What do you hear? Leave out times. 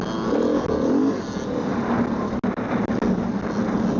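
Dirt bike engine running under load on a rough trail, revs rising and falling as the throttle is worked.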